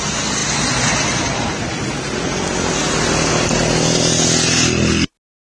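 A motor vehicle's engine running and growing steadily louder as it approaches. It cuts off suddenly near the end, and after a moment of silence only a faint background remains.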